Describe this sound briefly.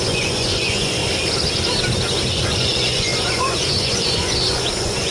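Small birds chirping and trilling, many short quick notes, over a steady low background noise.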